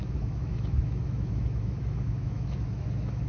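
Engine running steadily, a continuous low drone.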